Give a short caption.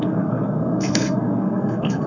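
Pokémon trading cards being handled and slid against one another as the next card is brought to the front of the stack: a few short scrapes over steady room hiss.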